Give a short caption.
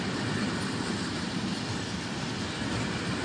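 An FS E.652 electric locomotive sounds its horn in two pairs of short blasts as it approaches.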